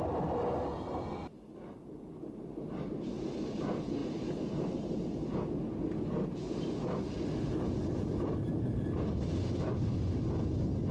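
Metropolitan Railway Class E 0-4-4 tank steam locomotive working a train of wagons, its exhaust beats coming in a steady rhythm of a little under two a second.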